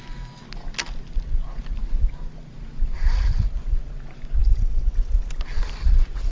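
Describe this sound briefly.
Low, uneven rumble of wind buffeting a body-worn camera's microphone, with water lapping against a fishing boat.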